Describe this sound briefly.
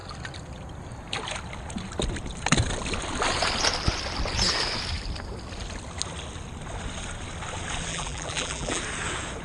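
Water splashing and sloshing against a jet ski's hull, with short knocks.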